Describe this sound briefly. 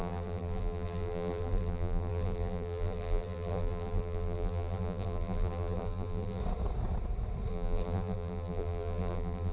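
Wind rushing over a bicycle-mounted GoPro's microphone at race speed: a loud, steady, low rumble with a steady hum running underneath.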